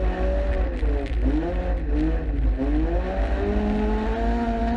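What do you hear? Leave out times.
Honda Civic EG hatchback dirt race car's engine heard from inside the cabin.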